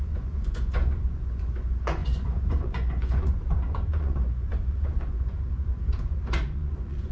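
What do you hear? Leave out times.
Scattered clicks and rustles of electrical wires being handled and tucked against a plywood wall, over a steady low hum.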